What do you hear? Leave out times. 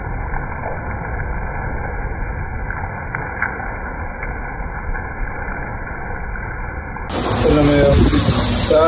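Thunderstorm noise: a deep, steady rush of wind and rain that swells and eases slightly, with no single loud crack standing out.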